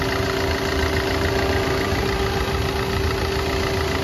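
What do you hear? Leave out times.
Maruti Suzuki Ciaz's 1.3-litre DDiS four-cylinder turbo-diesel idling steadily, heard with the bonnet open.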